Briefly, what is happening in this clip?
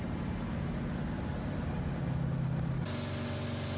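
Cab interior of a Ford pickup with a tuned 6.4-litre turbo-diesel V8 under way: steady engine and road drone, swelling a little just before it cuts off.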